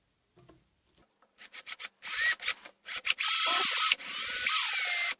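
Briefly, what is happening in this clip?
Power drill boring a pin hole into a wooden rifle stock at the trigger inlet.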